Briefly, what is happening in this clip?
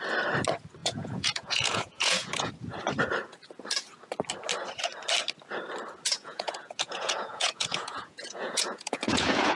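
Templeton Arms T1000 12-gauge shotgun firing repeatedly through a timed shooting stage.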